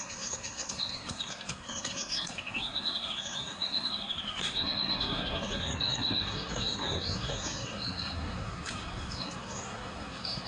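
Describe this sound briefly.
Several songbirds singing and chirping.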